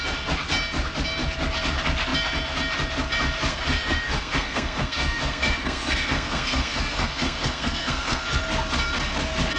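Norfolk & Western 611, a streamlined J-class 4-8-4 steam locomotive, working past with a passenger train: a steady, loud run of rapid exhaust beats and wheel-on-rail clatter, with thin high tones that come and go.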